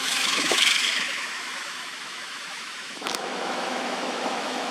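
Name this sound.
ambient noise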